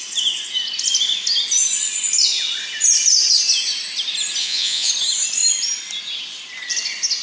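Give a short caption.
Dawn chorus in woodland: many songbirds singing at once, their chirps and trills overlapping without a break.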